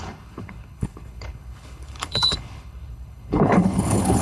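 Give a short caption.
Light clicks and rattles of hands at the controls of a 7¼-inch gauge miniature railroad locomotive.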